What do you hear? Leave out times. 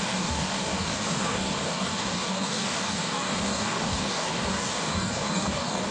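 Helicopter turbine engine running with the rotor turning: a steady, loud whine and rumble with a fluttering low beat.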